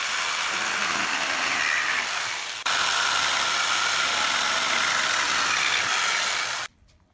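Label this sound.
jigsaw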